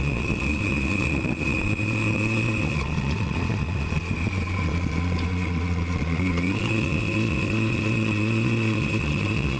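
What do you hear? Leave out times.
Motorcycle engine running steadily while riding at road speed, over a rush of wind noise.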